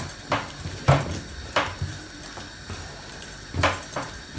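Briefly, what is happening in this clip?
Hands kneading and pressing a ball of oiled kessra dough on a worktop.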